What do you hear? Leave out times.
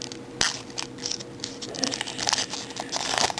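Wrapper of an Upper Deck SP Game Used hockey card pack being torn open and crinkled by hand.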